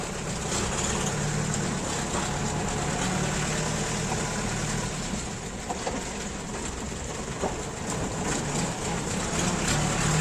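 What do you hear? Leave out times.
Old jeep's engine running, heard from inside the open cab as it is driven, with a steady low rumble.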